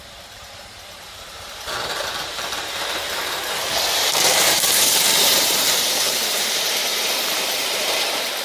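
Live-steam model of a JNR C57 steam locomotive running past with its train, a fast clatter of beats. It jumps up suddenly about one and a half seconds in, is loudest as it passes around four and a half seconds in, then fades as it draws away.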